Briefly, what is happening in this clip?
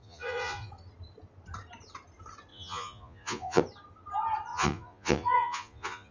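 Metal spatula chopping and scraping on the steel freezing pan of a rolled-ice-cream machine.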